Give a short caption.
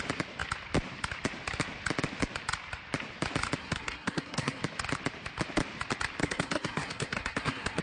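Grand-finale fireworks barrage.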